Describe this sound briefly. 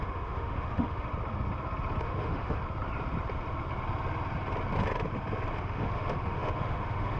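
Honda CG 150 Fan's single-cylinder four-stroke engine running steadily as the motorcycle rides a rough, dry dirt road, with road noise and occasional knocks from bumps.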